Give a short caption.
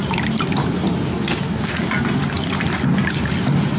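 Leeks being washed by hand in a stainless steel bowl of water: water sloshing and dripping.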